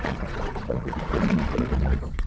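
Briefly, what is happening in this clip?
Wind and water noise with scattered knocks against the boat.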